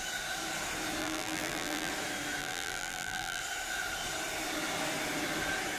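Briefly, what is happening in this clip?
An electric commuter train approaching and passing close by at speed. The steady rush of wheels on rail.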